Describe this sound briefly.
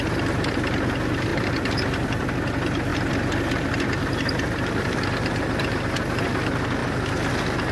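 Tractor engine running steadily while it pulls a potato digger, with the digger's rod-chain elevator rattling continuously as it sifts soil and potatoes.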